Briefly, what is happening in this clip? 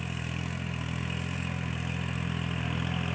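Kubota L4018 tractor's diesel engine running steadily under load while ploughing.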